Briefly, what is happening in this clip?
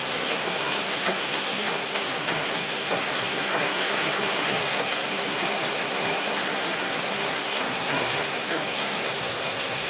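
Rotary bottle washing, filling and capping machine of a bottling line running.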